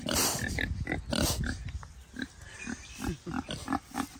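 Pig grunting at close range: two loud snorts in the first second and a half, then a run of short grunts, about three or four a second.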